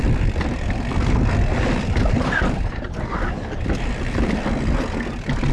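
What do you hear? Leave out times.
Mountain bike ridden over rough trail: tyres rolling and scrabbling over dirt and rock, with a constant clatter of chain and frame rattle and heavier knocks over bumps now and then.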